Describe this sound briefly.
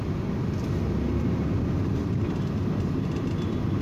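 Engine and road noise inside the cabin of a moving Maruti Suzuki Alto K10, its 1.0-litre three-cylinder petrol engine running at a steady cruise.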